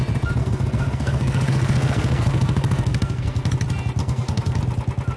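Old-model Royal Enfield Bullet's single-cylinder four-stroke engine riding past at steady speed, its exhaust beating in a rapid, even thump. It grows louder as the bike comes past, then eases as it rides away.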